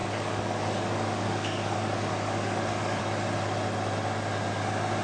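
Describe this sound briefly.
Truck-mounted water-well drilling rig running steadily as it drills, a constant low engine drone that does not change.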